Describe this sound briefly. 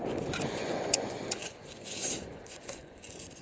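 Skis scraping and chattering over hard, bumpy snow, with many sharp clicks and clacks from the skis and poles.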